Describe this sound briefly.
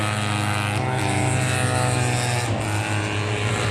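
Racing sidecar outfits' engines running hard as they pass on the circuit, several engines heard at once with their pitches overlapping and shifting.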